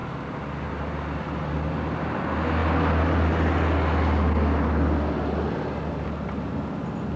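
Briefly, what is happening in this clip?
A motor vehicle passing close by outdoors.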